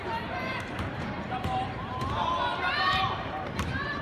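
Basketball game sounds on a hardwood gym court: a few sharp thumps of the ball bouncing, with spectators' voices and a raised shout about two to three seconds in.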